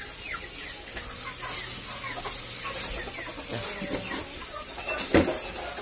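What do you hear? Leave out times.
Chickens clucking in many short calls.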